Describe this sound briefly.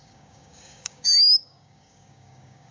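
Bornean white-rumped shama (murai batu) singing in bursts of varied whistled notes, rising and falling glides and sharp clicks, with a few short pauses between phrases.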